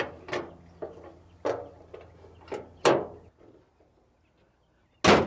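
Hood of a 1985 Dodge B150 van being closed: a run of clicks and clanks as the metal prop rod is unhooked and stowed, then the steel hood slammed shut with one loud bang near the end.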